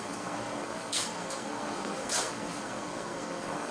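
Two brief, soft scraping sounds, about a second in and just past two seconds, over a faint steady hiss: metal tweezers picking up half-pearls and pressing them onto a strip of interlon foam.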